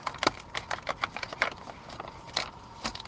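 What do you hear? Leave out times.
Origami paper crinkling and rustling as hands fold and crease it, with many small, irregular sharp crackles and snaps.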